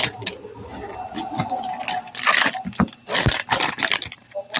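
Foil trading-card pack wrapper crinkling and tearing under gloved hands. It comes in short bursts about two and three seconds in, with a sharp tap at the second.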